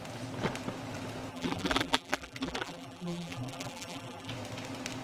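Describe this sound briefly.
Chopped onion frying in oil in a pan, a steady crackling sizzle.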